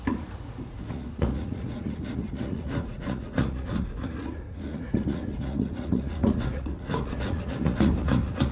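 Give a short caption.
Cabreuva wood being shaped by hand with an abrasive tool, rubbed in fast back-and-forth strokes.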